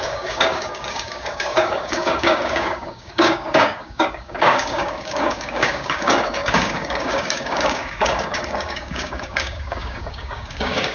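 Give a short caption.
Hard plastic wheels of a child's ride-on tricycle rolling over concrete and paving stones: a continuous rattling grind.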